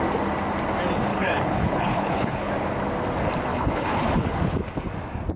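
Wind rumbling on the camera microphone, a steady hiss with faint voices under it, ending abruptly.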